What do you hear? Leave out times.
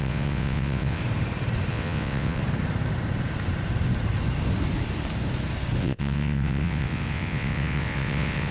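Motor vehicles of a motorcade running, a steady engine and road rumble.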